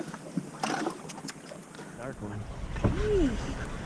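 Wind buffeting the microphone, a low rumble that comes in about halfway and grows, with a short rising-and-falling voice sound near the end.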